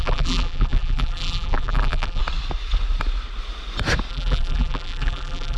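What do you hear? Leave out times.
Sea water sloshing and splashing around a stand-up paddleboard moving through choppy surf, with repeated sharp splashes and a constant low wind rumble on the microphone.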